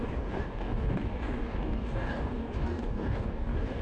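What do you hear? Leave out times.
Wind rushing over a mountain biker's camera microphone while riding at speed, with a few knocks and rattles from the bike over rough ground.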